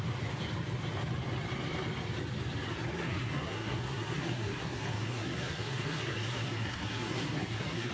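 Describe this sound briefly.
Motorcycle engine of a motorized tricycle running steadily while underway, heard from inside its sidecar, with a low rumble.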